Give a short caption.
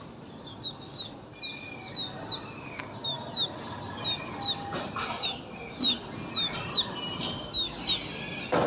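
Light Sussex chick peeping.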